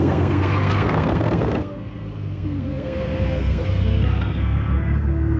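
Car driving through traffic. For the first two seconds the rush of passing vehicles and road noise is loud, then it drops abruptly to a steady low hum of the car's engine and tyres heard from inside the cabin.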